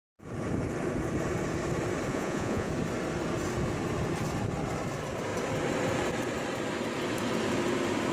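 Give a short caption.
Dyna-Glo Delux RMC-FA60DGD propane forced-air torpedo heater running: a steady, even rush of its fan and propane burner.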